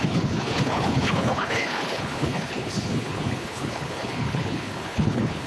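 Wind on the microphone over sea waves washing against shore rocks: a steady rushing noise.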